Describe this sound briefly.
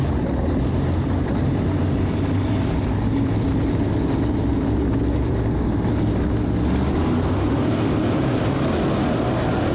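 Dirt-track race car's engine running loud and steady, heard from inside the cockpit.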